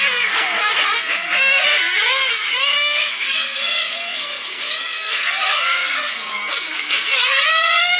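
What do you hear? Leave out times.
Small nitro (glow-fuel) two-stroke engines of RC touring cars running at high revs, with more than one car audible.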